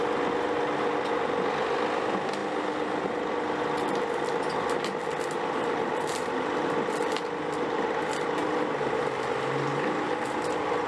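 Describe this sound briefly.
Heavy diesel engines of a Caterpillar 374 excavator transport running steadily, with a constant whine over the engine noise.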